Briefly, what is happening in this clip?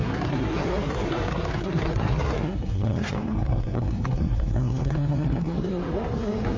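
Motorcycle engines running under heavy wind noise on the microphone from moving at road speed.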